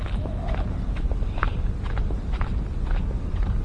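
Footsteps of someone walking at an even pace on a stone-paved path, about two steps a second, each a short sharp tap, over a steady low rumble.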